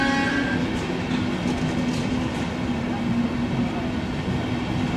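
Intercity train coaches rolling past with a steady rumble and hum. A train horn sounds and stops about half a second in.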